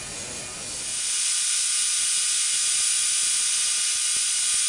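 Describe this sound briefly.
Belt grinder running with an abrasive belt, grinding a dark handle block to shape: a loud, steady high hiss with whining tones.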